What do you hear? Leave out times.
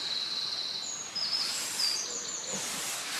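Woodland birdsong: small songbirds singing quick high trills and warbles.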